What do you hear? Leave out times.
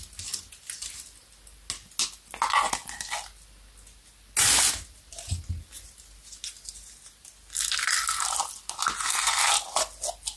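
Slime being pulled by hand out of plastic jars: irregular sticky crackling and squelching, with a few louder sharp snaps or slaps.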